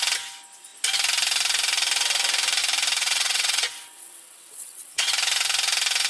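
Starter motor cranking the Astra's Z20LET 2.0 turbo four-cylinder in repeated runs of two to three seconds with short pauses between, the engine not firing because the fuel pump relay is pulled: cranking to prime the newly fitted turbocharger with oil.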